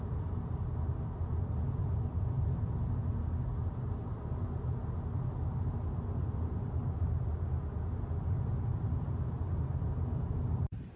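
Steady low road rumble inside a car cabin at highway speed, tyres and engine running. It cuts off abruptly near the end.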